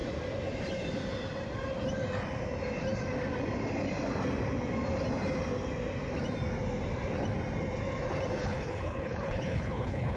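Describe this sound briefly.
CSX double-stack intermodal freight cars rolling past: a steady rumble and clatter of steel wheels on rail, with a steady squealing tone from the wheels running through it.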